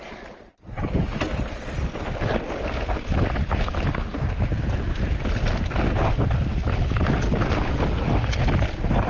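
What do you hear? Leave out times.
Wind buffeting the microphone over dense rattling and knocks from an e-mountain bike riding fast over rough trail.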